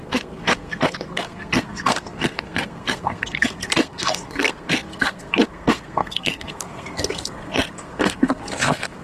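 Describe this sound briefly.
Matcha shaved ice being chewed, a dense run of sharp crunches, mixed with a metal spoon scraping through the ice in a plastic tub.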